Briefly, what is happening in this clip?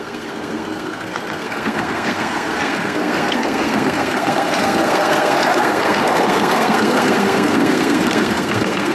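5-inch gauge live steam model 0-4-0 saddle tank locomotive running under steam with a driver aboard.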